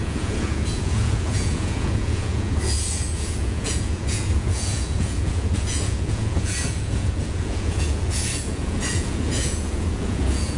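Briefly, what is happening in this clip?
Covered hopper cars of a freight train rolling steadily past close by: a continuous low rumble of steel wheels on rail. Brief high squeals and clanks from the wheels and cars come at uneven intervals throughout.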